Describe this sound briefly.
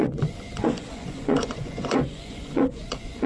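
Scattered clicks and knocks of a printer's black front panel and a screwdriver being handled as the panel is taken off.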